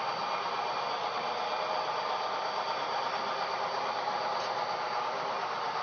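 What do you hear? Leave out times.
Model freight train with several diesel locomotives running past on the layout track: a steady rolling rumble and whir of wheels and motors, with a few faint ticks later on.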